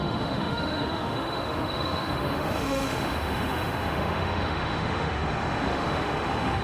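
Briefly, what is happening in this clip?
Trams running over curved street track, their wheels giving a steady high squeal over the rolling noise.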